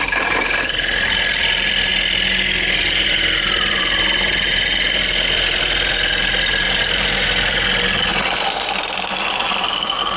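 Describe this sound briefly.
Dowel-making machine running steadily with a low hum.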